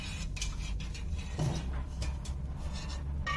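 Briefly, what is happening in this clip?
Metal kitchenware being handled: a stainless steel pot of syrup and a ladle clinking and knocking as the pot is lifted off the stove.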